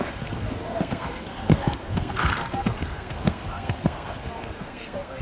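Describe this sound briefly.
Hoofbeats of a horse cantering on grass turf: a run of dull thuds in an uneven rhythm.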